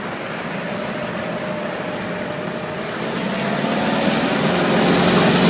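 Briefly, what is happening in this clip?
Vehicles driving through floodwater on a road, tyres swishing through the water over a steady rush.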